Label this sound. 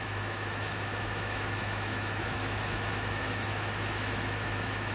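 engine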